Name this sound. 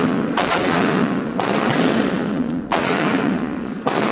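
pistol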